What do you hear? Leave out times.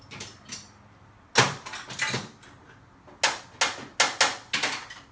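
Metal hand tools clanking and rattling as they are rummaged through in a hunt for a lost 14 mm tool.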